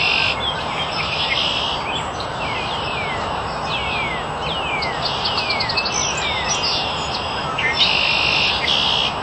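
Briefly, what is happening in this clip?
Birds singing.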